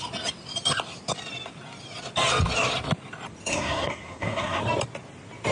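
Metal spoon stirring a butter sauce in a pan, with scattered light clinks and short scrapes against the pan.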